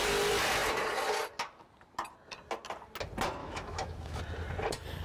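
Cordless DeWalt impact wrench running for about a second and a half on a bumper bolt, loud and buzzing. Then a series of light clicks and knocks of parts being handled, over a low rumble in the second half.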